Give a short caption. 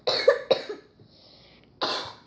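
A boy coughing repeatedly: six harsh coughs, mostly in pairs, with short pauses between them.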